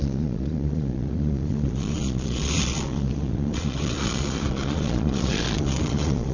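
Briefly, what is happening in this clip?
Strong wind buffeting the microphone in a steady low rumble, with sea surf washing in as hissing surges a few times.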